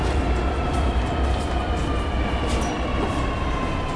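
Beijing subway train running: a loud, steady low rumble with a faint whine that slowly falls in pitch.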